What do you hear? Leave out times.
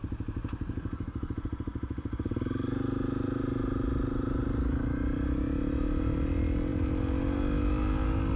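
Honda CRF250L's single-cylinder four-stroke engine running under way.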